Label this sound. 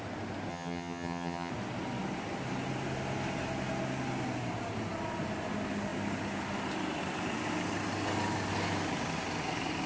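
bus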